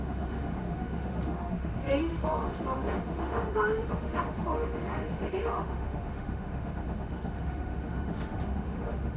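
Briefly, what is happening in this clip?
Commuter train running along the line, heard from inside the carriage: a steady low rumble of the train in motion.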